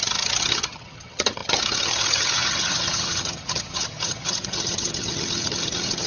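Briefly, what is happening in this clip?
P-51 Mustang's piston aero engine starting up.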